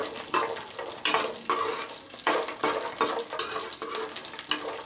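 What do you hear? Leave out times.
Cashews and almonds frying in ghee in a pan while a steel spoon stirs them. The spoon and nuts click and knock against the pan many times, irregularly, over a soft sizzle.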